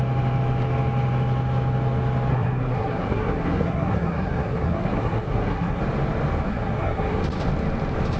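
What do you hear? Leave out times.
Inside the cabin of a LiAZ-5250 bus at highway speed: a steady engine drone mixed with tyre and road noise, with a low hum and faint whining tones.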